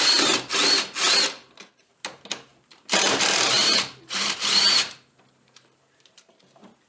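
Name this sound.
power drill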